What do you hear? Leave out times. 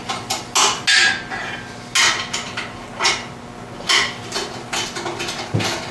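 Irregular metal clinks and knocks as an engine hanging on a hoist chain is worked onto an engine stand's mounting head.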